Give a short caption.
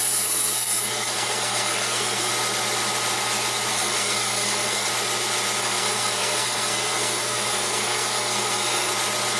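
Metal lathe running steadily during internal thread-cutting passes in a titanium tube, a constant motor and gear hum.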